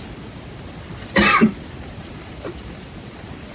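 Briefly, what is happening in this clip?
A person coughing.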